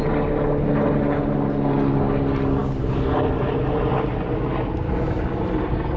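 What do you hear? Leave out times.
An engine running steadily, its pitch drifting slowly up and down.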